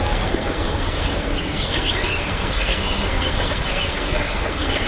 Pakalniai, Lithuania, at the lake